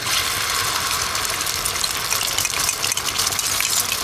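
Egg and chopped-chive batter sizzling in hot oil in a frying pan, a steady hiss with crackling pops that grow more frequent in the second half.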